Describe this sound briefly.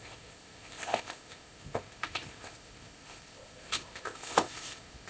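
Metal bar scraping and knocking against soil and stones as it is pried into a hole under a rock: scattered short scrapes and clicks.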